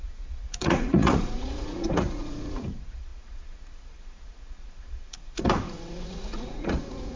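Datsun 240Z windshield wiper motor running through two wipe cycles of about two seconds each. Each starts with a click and a whine that bends up and down in pitch as the arms sweep, and ends with a click.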